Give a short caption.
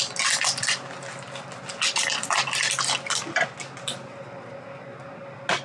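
Baseball card pack wrappers being torn open and crinkled by hand, in a string of crackling bursts with short pauses between them.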